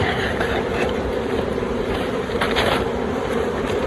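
Honey bees buzzing around an open hive in a steady hum, with a brief crackle of plastic sheeting being cut with scissors near three seconds in.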